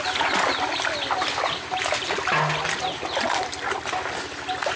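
Fowl and birds calling in many short clucks and chirps, over light splashing of water.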